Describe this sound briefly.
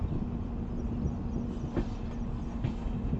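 Indian Railways passenger train running, a steady rumble of wheels on track with a steady low hum.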